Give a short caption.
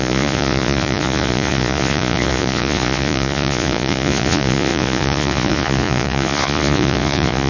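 Steady running noise of processing machinery.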